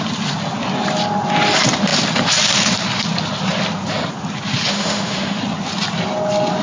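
Cattle close by, shuffling on the grass and breathing, with a couple of short breathy puffs about two to three seconds in. Faint overall.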